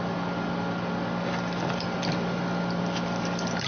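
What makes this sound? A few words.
dripping liquid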